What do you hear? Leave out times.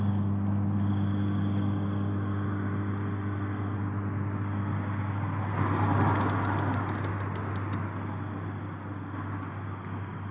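Steady low hum of an idling engine.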